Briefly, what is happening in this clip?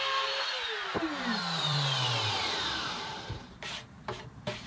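Trim router with a flush-trim bit running steadily, cutting the overhanging top plate of an acoustic guitar body flush with its sides.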